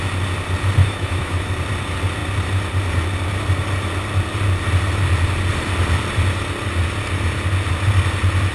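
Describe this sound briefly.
Go-kart engine running continuously as the kart laps the track, heard from an onboard camera: a steady low drone with a rushing noise over it, and a faint rise and fall in pitch now and then.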